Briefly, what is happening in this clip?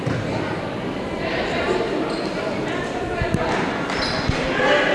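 Gymnasium crowd murmur echoing in a large hall.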